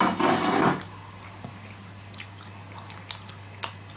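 A man taking a spoonful of canned food into his mouth and chewing it: a brief loud noisy sound in the first second, then faint wet clicks of chewing.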